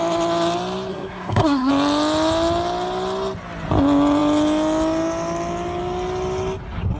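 Engine accelerating hard through the gears. Its pitch climbs steadily and drops sharply at each shift, about one and a half, three and a half and six and a half seconds in.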